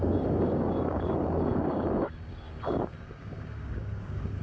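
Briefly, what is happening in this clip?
Road traffic of motorbikes and a truck.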